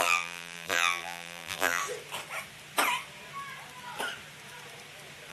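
A baby's short effort grunts and squeaks, about eight in quick succession, each dropping in pitch, as he works at getting down a step. A steady low hum runs underneath.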